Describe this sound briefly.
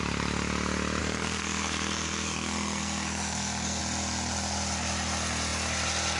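Mitsubishi rotary tiller's small engine running steadily while tilling garden soil.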